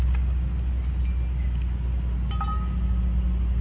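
A steady low rumble, with a few faint clicks and light metallic rattling as a tape measure is pulled out and handled.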